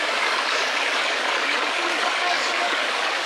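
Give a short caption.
Shallow rocky stream running over stones and small riffles.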